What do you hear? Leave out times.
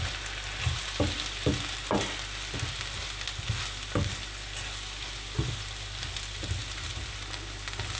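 Bulgur with peppers, tomato paste and tomatoes sizzling in butter and oil in a nonstick pan while it is stirred with a spoon. A steady sizzle runs under irregular knocks and scrapes of the spoon against the pan.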